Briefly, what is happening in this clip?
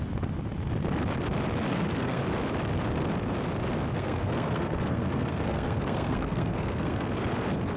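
Harley-Davidson V-twin motorcycle engines running steadily at highway speed, heard from a camera on the bike, with heavy wind noise on the microphone.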